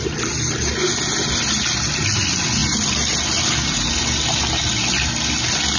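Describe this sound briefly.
Sink tap running water onto a pile of makeup sponges, a steady rushing hiss.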